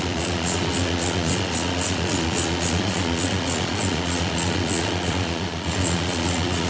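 A fine nail-art brush dabbing a snow-effect gel onto a plastic nail tip: faint, quick scratchy taps, about three or four a second, with a short break about five and a half seconds in, over a low steady hum.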